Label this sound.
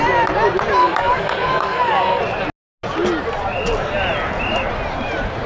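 crowd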